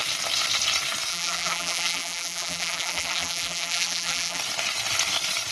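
Finely chopped garlic and freshly added curry leaves sizzling in hot oil in a pan, a steady hiss with fine crackles.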